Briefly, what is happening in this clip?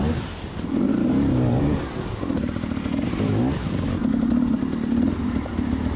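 Husqvarna hard-enduro dirt bike engine, its revs rising and falling over and over as the throttle is worked.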